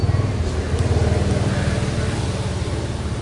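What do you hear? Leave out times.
A motor vehicle's engine running close by.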